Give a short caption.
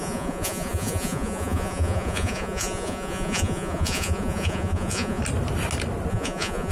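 Olympus XA-2 compact camera being handled and its small controls worked: a string of light plastic clicks and ticks.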